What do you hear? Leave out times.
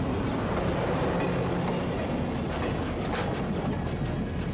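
Passenger cars of a train rolling past at close range, their wheels clicking irregularly over the rail joints under a steady rumble.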